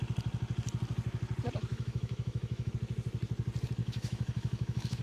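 Motorcycle engine running steadily, its exhaust beating in rapid, even pulses.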